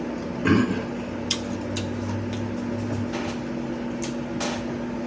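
A steady low appliance hum, with a few faint clicks of chewing and lip smacks and one short louder sound just under a second in.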